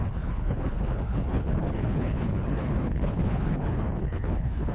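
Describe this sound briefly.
Wind buffeting the microphone on a fast-moving electric motorbike, a loud steady rush.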